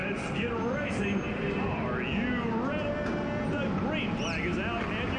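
Several go-kart motors whining, their pitches gliding up and down and overlapping as the karts speed up and slow down, over a steady rushing noise of the karts on the track.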